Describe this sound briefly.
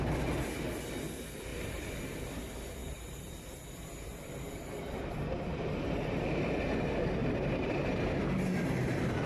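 A Class 37 diesel locomotive.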